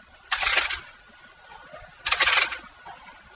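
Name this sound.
keyboard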